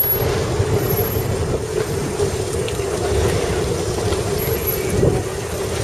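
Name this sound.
jeep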